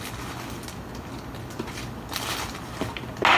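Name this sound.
tabletop knocks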